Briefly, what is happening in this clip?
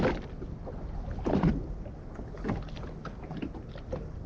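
Choppy sea water slapping and splashing against the hull of a small boat at irregular intervals, over a steady low rumble of wind on the microphone.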